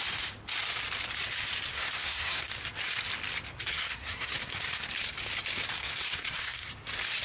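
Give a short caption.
Aluminium foil crinkling and crumpling as it is pressed and shaped by hand around a frying pan, in a dense, irregular crackle.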